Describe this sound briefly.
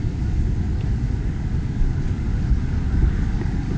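Steady low rumble with no speech.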